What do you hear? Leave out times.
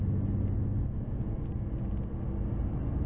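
Truck's diesel engine running, heard from inside the cab as a low, steady drone that shifts in pitch.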